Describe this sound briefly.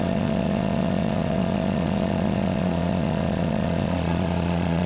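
Aprilia RS660's parallel-twin engine through a Mivv aftermarket exhaust, riding at steady city speed.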